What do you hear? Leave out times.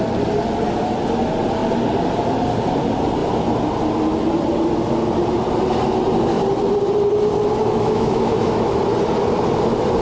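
Electric commuter trains on the Tozai Line.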